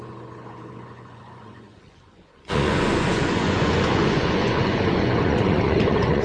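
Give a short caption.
Piper Cherokee PA-28-180's four-cylinder engine and propeller heard inside the cabin, droning at reduced landing power.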